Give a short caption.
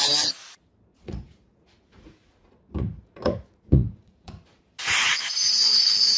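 Angle grinder with a thin cut-off disc cutting through flat steel plate along a marked knife outline.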